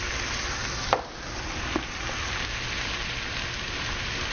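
Sliced mushrooms and onions sizzling steadily in a hot frying pan, with two light clicks.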